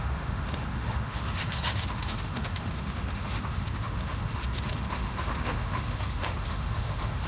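Dogs panting close by, with scattered light clicks and scuffs throughout.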